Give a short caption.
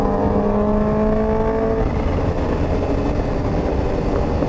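Yamaha R1's inline-four engine with an aftermarket Competition Werkes exhaust cruising at freeway speed under heavy wind rush.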